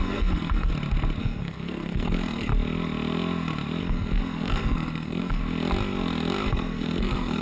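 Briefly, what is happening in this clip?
Dirt bike engine running under throttle while riding.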